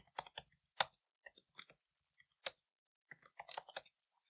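Typing on a computer keyboard: short irregular keystroke clicks, thinning out into a short pause and then a quick run of keystrokes near the end.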